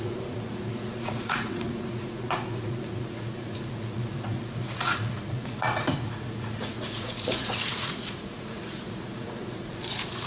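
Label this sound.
knife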